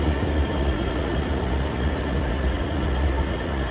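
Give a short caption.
Freightliner Class 66 diesel-electric locomotive, its two-stroke V12 engine rumbling deeply as it moves away slowly on a curve, with a steady high-pitched wheel squeal.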